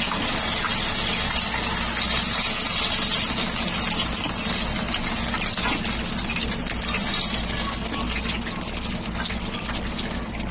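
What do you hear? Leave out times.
Batter-coated bread pakoras deep-frying in hot oil in a pan.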